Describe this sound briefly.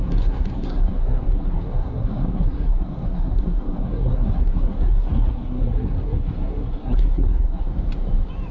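Steady low rumble of road and engine noise heard from inside a moving car's cabin, with a few faint clicks.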